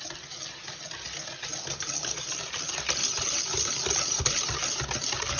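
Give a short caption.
Hand wire whisk beating egg yolks and sugar in a stainless steel bowl.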